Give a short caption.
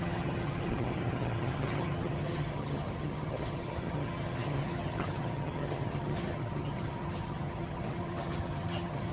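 Mercedes-Benz Citaro C2 Hybrid city bus standing with its diesel engine idling.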